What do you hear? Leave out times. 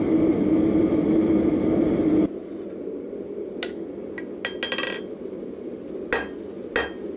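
Gas forge burner running with a steady rushing flame.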